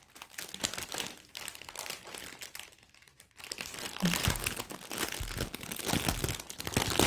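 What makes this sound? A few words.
plastic bag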